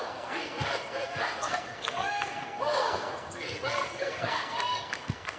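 A basketball being dribbled on a hardwood court, with sneakers squeaking in short chirps as players cut and stop. Voices carry in the arena.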